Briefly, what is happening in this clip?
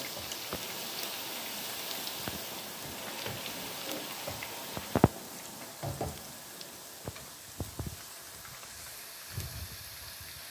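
Beef-and-pork meatballs deep-frying in hot oil as they start to brown: a steady sizzling hiss with scattered sharp clicks.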